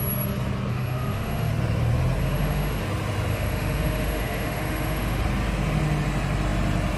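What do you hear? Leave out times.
Telehandler engine running steadily as the machine drives and turns, a continuous low hum.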